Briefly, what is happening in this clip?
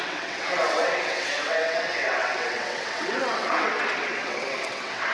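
Electric 1/10-scale RC buggies racing on an indoor dirt track, their motors whining and changing pitch with throttle, mixed with indistinct voices echoing in the hall.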